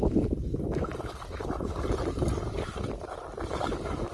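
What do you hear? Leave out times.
Water splashing unevenly around the legs of a German Shepherd wading through shallow water, over wind noise on the microphone.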